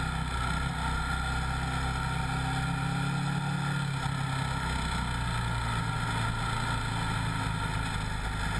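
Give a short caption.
Buell 1125R's V-twin engine running at a steady pitch under constant wind rush.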